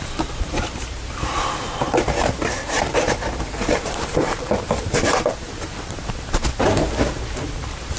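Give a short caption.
Foil-wrapped baseball card packs crinkling and rustling as they are taken out of a cardboard hobby box and handled, with a few sharp taps and clicks among them.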